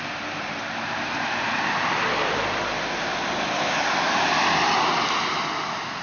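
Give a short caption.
1995 Jeep Cherokee Limited driving past on a road.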